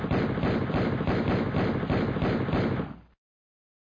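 Loud, harsh distorted noise beating about four times a second, cutting off suddenly a little past three seconds in.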